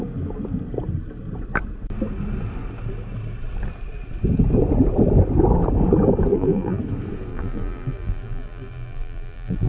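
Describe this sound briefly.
Underwater, a scuba diver's regulator exhales.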